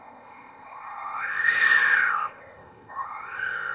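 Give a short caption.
Tomcats caterwauling in a territorial standoff: three long, drawn-out yowls that rise and fall in pitch.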